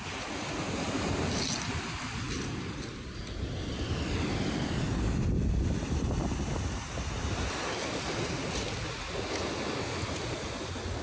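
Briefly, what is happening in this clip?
Surf breaking and washing up a pebble beach, with wind buffeting the microphone.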